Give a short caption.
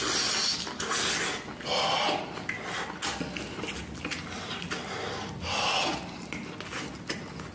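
A person eating braised pork elbow close to the microphone: chewing and biting, with many short smacks and clicks at an irregular pace.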